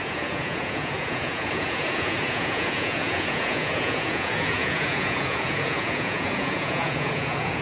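Steady rush of heavy rain and flowing floodwater, cutting off suddenly near the end.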